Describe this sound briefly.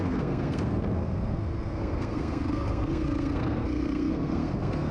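Dirt bike engine running hard on a trail ride, its note rising and falling continually with the throttle and gear changes.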